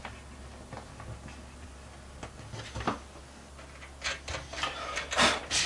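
Wooden closet door being handled and pulled open against its magnetic latch: a single click about three seconds in, then a run of sharp clicks and knocks in the last two seconds, over a faint low hum.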